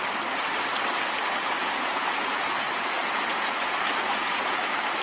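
A shallow river rushing over rocks in a riffle: a steady, even rush of water.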